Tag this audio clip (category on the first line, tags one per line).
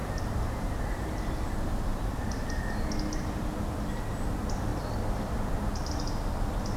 Soundscapes > Nature
artistic-intervention
alice-holt-forest
sound-installation
nature
soundscape
field-recording
modified-soundscape
natural-soundscape
raspberry-pi